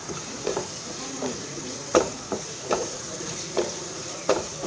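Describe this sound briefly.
Spiced onion-tomato-coconut masala paste frying in oil in a nonstick pan, with a steady sizzle. A spatula stirs it, scraping and tapping against the pan at irregular intervals.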